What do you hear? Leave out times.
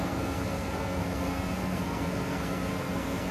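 Asphalt paver's diesel engine running.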